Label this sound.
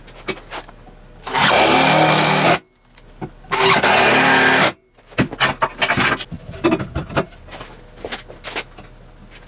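power tool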